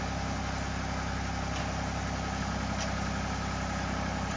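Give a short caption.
Engine of a trailer-mounted Fence Dawg post driver running steadily at a constant speed, with a few isolated knocks.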